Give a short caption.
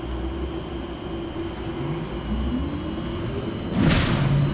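MBTA Silver Line bus heard from inside the cabin, its drive running with a steady low rumble.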